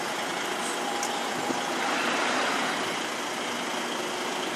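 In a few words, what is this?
truck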